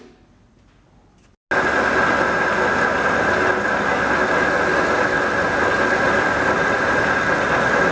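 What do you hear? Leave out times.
Metal-cutting band saw running.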